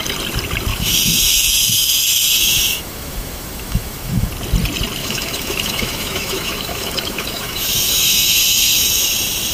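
A diver's scuba regulator underwater: two long rushes of breathing air and bubbles, about a second in and again near the end, with softer crackling bubbles in between.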